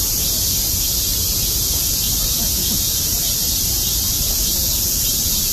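Steady, high-pitched drone of an insect chorus, with faint distant voices underneath.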